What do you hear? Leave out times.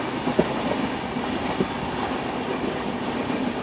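Indian Railways train running along the track, heard from inside a coach at an open window: a steady rumble of wheels on rail, with a few sharp clacks over rail joints.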